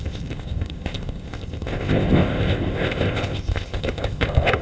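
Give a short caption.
Low wind rumble on the microphone.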